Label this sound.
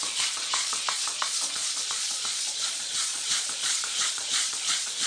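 hand sanding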